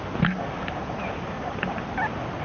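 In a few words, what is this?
puppy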